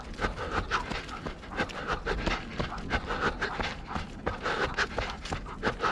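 Rapid, heavy panting breaths in a steady rhythm over quick running footsteps, from a runner and dog racing together in canicross.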